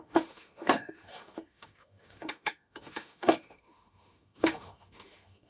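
Stainless steel bowl knocking and clinking irregularly as pizza dough is mixed and kneaded by hand in it: a few sharp clanks a second or so apart, with softer knocks between.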